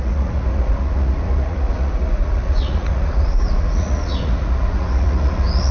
voices, a bicycle, swollows...